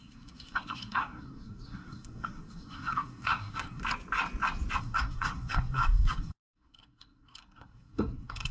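Socket ratchet clicking in a quick even run, about four clicks a second, as the engine oil sump drain plug is screwed back in after draining; it stops suddenly about two-thirds of the way through.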